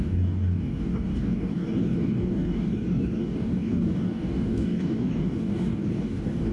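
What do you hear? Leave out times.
Cabin noise of a Boeing 737-800 taxiing: the CFM56 engines running near idle give a steady low rumble and hum.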